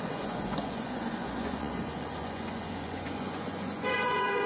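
Small electric oil-extractor pump running steadily, pulling air through its hose now that the mower's oil is drained. About four seconds in, a car horn sounds loudly on two steady notes for over a second.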